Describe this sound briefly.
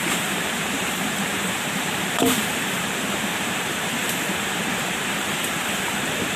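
Knife chopping on a cutting board.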